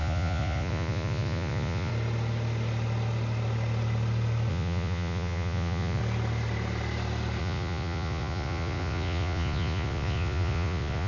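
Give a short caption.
Swaraj 735 FE tractor's three-cylinder diesel engine running steadily under load as it churns through a flooded paddy field, with water and mud splashing.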